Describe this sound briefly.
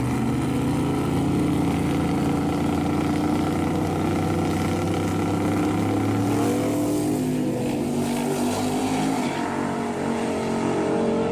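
Drag-racing Fox-body Mustang and the car in the next lane running loudly and steadily on the starting line.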